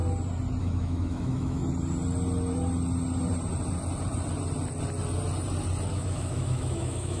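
Large rigid mining haul truck running steadily as it drives past on a dirt haul road, a low engine hum with a thin high whine over it that dips in pitch briefly about one and a half seconds in.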